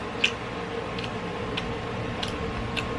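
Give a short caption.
A person chewing a fried chicken wing close to the microphone.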